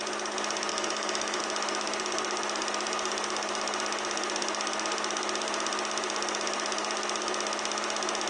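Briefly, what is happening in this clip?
Film projector running: a steady mechanical whir and hum with hiss, unchanging throughout.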